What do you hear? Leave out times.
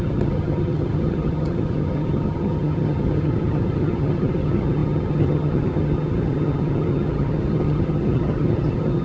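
Airliner cabin noise beside the wing engine in flight: a steady jet engine and airflow rumble with faint steady whining tones over it.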